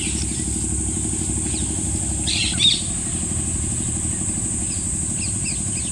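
Outdoor ambience: a steady high-pitched drone over a low steady rumble, with short high descending chirps. The loudest cluster of chirps comes about two and a half seconds in, and fainter ones come near the end.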